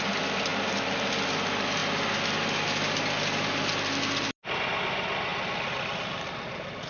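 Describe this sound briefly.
Kioti NS6010 tractor's diesel engine running steadily as it pulls a crimper through old corn stalks, with a constant rushing noise over the engine hum.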